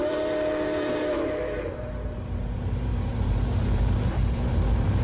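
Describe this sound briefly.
Reading Blue Mountain & Northern 425's Southern Pacific six-chime steam whistle gives two short blasts over a heavy low rumble.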